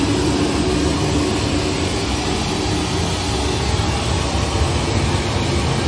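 Pink noise played through a large PA sound system while it is being tuned with a real-time analyser: a loud, steady, even hiss across the whole range.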